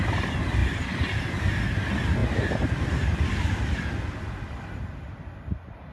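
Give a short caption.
A Virgin Pendolino (Class 390 electric tilting train) passing through at speed: a loud rush of wheels on rail and air, with a high whine that falls slightly in pitch.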